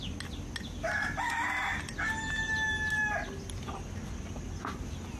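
A rooster crowing once, starting about a second in. The call has a rough, scratchy opening, then settles into a held note for over a second before it cuts off.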